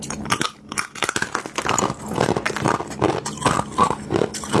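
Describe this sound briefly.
Close-miked biting and chewing of a block of hollow ice.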